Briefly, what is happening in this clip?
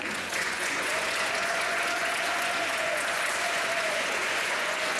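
Audience clapping steadily.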